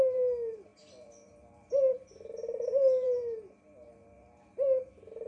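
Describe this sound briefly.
White ringneck dove (puter) cooing.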